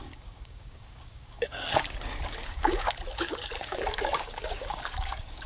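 Shallow water splashing and sloshing as a released common carp kicks free of the hand and swims off, starting after a quiet opening second or so.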